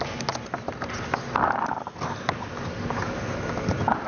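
Fingers pressing vinyl wrap film onto a plastic car grille: scattered small clicks and taps, with two brief rubbing squeaks, one in the middle and one near the end.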